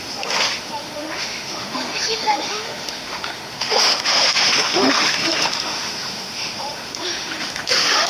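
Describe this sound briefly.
Water splashing as a child swims in a pool: a loud splash as he enters the water.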